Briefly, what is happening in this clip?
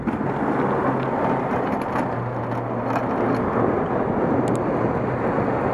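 Steady rushing wind and road noise picked up by a camera on a moving bicycle, with a low steady engine hum underneath.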